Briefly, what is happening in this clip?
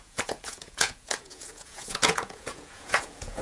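A tarot deck being shuffled by hand.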